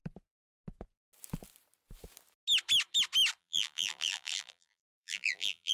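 Evenly paced footsteps for the first couple of seconds, then rats squeaking: loud, high, arching squeaks in quick runs of three or four.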